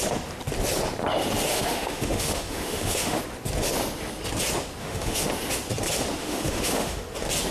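Bare foot sweeping across a judo mat again and again in foot-sweep drills: a regular run of soft swishes, roughly one or two a second.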